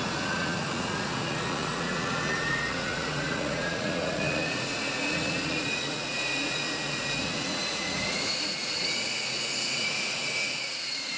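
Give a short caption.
Jet engine of a jet-powered Kenworth show truck running while the truck stands still.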